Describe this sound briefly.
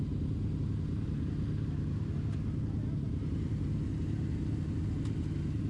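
Car running steadily: a constant low rumble of engine and road noise.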